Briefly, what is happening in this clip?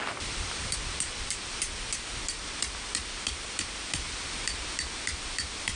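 A hammer driving a tent peg.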